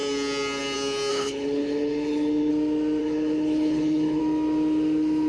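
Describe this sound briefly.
A Ridgid benchtop thickness planer's motor running with a steady high whine.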